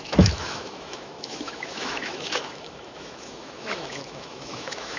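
Kayak moving slowly on calm water: faint splashes and drips of water, with one low thump about half a second in.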